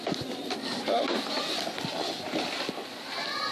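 Handling noise from the recording camera being moved and set back in place: a few light, separate knocks and taps, with faint voices in the background.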